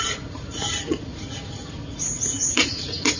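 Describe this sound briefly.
Hands working a crumbly mixture with chopped greens in a large metal basin: soft rustling scrapes.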